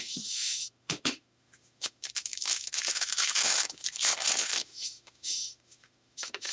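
A pack of hockey trading cards being torn open by hand. There are scattered clicks and rustles, then a couple of seconds of dense crinkling and tearing of the wrapper from about two seconds in, thinning to light rustles of the cards being handled near the end.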